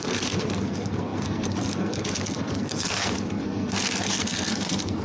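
Crinkling and rustling of a bag or wrapper handled close to the microphone, in several short bouts, over a steady low hum.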